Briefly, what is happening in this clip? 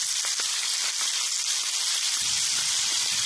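Bacon sizzling steadily in a frying pan as its fat renders out, with small pops throughout.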